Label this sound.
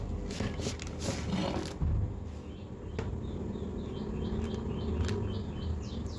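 baking tin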